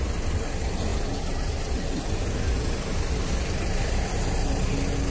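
Steady rumble and hiss of wind buffeting the microphone. A short, faint low tone rises out of it about a second before the end.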